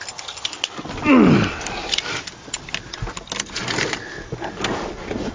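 Keys jingling among irregular clicks and rattles, with a brief loud sound falling steeply in pitch about one and a half seconds in.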